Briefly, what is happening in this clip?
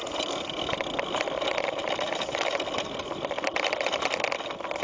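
Mountain bike riding fast over a rough dirt trail, picked up by a camera mounted on the bike: a dense, continuous rattle and clatter of the bike and mount over bumps, with tyre noise on the dirt.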